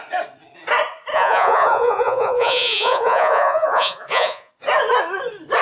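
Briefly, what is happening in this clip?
Caged kennel dogs barking in repeated bursts of a few barks at a time, with short pauses between them.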